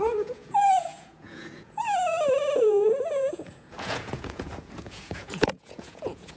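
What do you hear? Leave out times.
Italian Greyhound vocalizing.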